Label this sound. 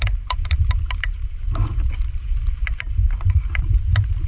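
rain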